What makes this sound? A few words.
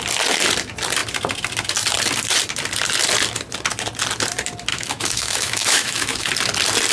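plastic wrapping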